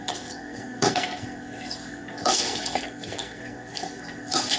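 Metal spoon clinking and scraping against a stainless steel mixing bowl while stirring grated zucchini and carrot filling, with three sharp clinks about a second and a half apart.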